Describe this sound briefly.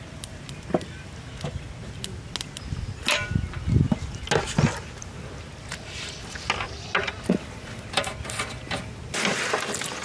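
Marinated raw quail being handled by hand into a cloth-lined steel pot: scattered soft slaps and light clicks of meat against steel.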